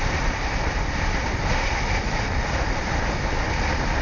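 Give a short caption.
Kawasaki ZX-10R inline-four sportbike riding at freeway speed: a loud, steady rush of wind on the microphone over the engine's running, with no sudden change.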